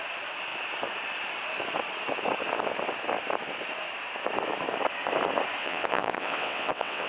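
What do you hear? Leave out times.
Street traffic ambience from a busy multi-lane road: a steady hiss of passing cars, vans and a bus, with scattered short knocks and rattles.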